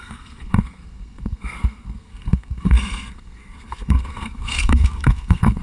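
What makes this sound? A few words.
ice axe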